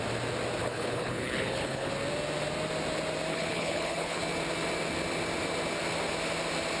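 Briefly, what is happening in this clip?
Electric motor and propeller of a 3 m Rave RC plane running in flight, heard from on board with a steady rush of wind over the microphone.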